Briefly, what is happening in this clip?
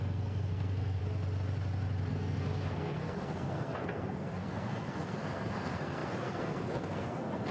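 A convoy of Scania lorries comes up the road with a deep, steady engine drone that grows louder as the trucks approach.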